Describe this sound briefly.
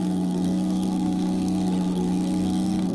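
Jaguar XK straight-six engine idling steadily.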